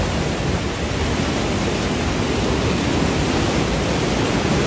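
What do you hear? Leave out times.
Rushing whitewater of a waterfall cascading over rocks: a loud, steady rush of water.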